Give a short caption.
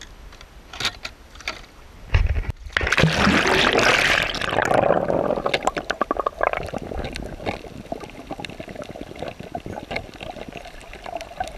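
Water splashing and gurgling.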